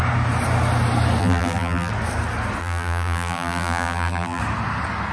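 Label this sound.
vehicle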